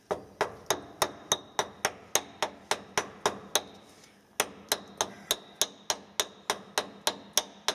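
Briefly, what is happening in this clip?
Metal clunks and knocks as a round cover plate goes onto a Sentinel steam wagon engine.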